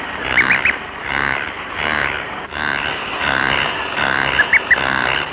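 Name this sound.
ducklings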